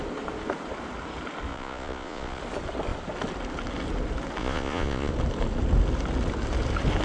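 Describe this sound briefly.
E-bike tyres rolling over a gravel track, with wind rumble on the handlebar-mounted microphone.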